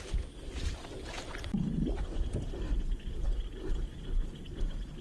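A small boat being carried by hand: knocks and rustling from the handling, with wind buffeting the microphone and a brief voice about two seconds in.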